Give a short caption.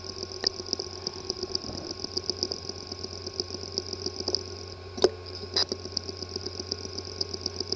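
Hard drives with physically damaged disk assemblies running.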